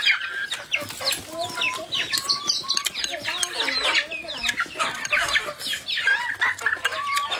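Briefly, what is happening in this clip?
Chickens clucking almost continuously, with close-up chewing and slurping of food mixed in.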